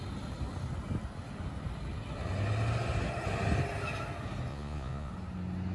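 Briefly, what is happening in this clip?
Road traffic on a wide multi-lane road, heard over low wind rumble on the microphone.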